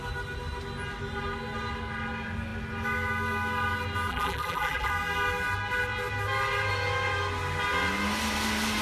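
Many car horns honking together in long, overlapping blasts from a slow-moving car convoy. Near the end a low note rises and falls over a louder rush of noise.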